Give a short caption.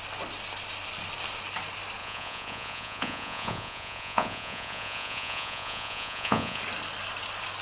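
Seafood spaghetti sizzling steadily in a frying pan as it is tossed and stirred with a spatula.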